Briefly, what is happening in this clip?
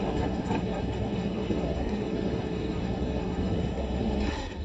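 A vehicle engine running steadily.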